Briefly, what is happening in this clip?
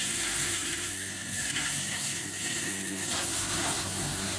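Green Climber LV600 remote-controlled slope mower's Kohler engine running steadily under load while its MDB flail mulcher head shreds brush, a constant engine note under the rushing noise of the spinning flails.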